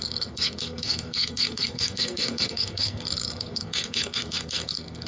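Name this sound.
food preparation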